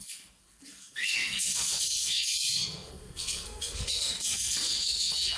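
Parrots screeching harshly. A loud screech starts about a second in and lasts about a second and a half, and more screeches follow near the end.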